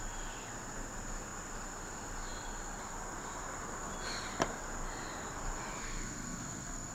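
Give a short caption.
Steady, high-pitched chorus of insects.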